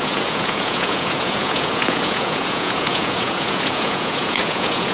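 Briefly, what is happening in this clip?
Steady rain hiss with scattered sharp pops from a crackling log fire.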